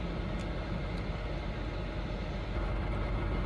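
Steady low rumble of a semi-truck heard from inside its cab, growing a little louder about two and a half seconds in.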